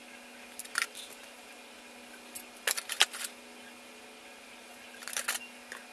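Plastic model-kit runners clicking and clattering against each other and the tile floor as they are handled, in a few short bursts of clicks, the loudest about halfway through.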